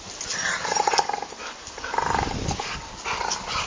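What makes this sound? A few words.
dog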